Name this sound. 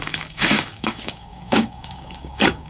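slime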